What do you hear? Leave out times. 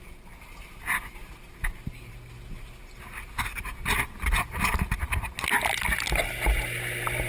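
Water in a floating oyster upweller heard through a GoPro: splashing and knocks as the camera is handled at the surface.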